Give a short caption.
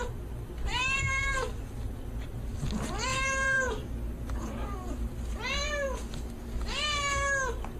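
Domestic cat meowing.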